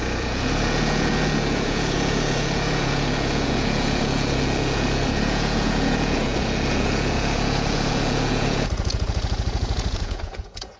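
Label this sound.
ATV engine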